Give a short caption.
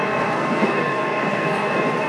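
Interior running sound of the KiHa 200 diesel railcar, heard from the seat above its underfloor diesel engine with the windows closed: a steady engine and wheel hum with a few constant high whining tones and occasional faint clicks.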